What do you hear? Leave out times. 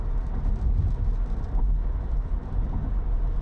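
Steady low rumble of tyre and road noise inside a Tesla Model 3's cabin at highway speed.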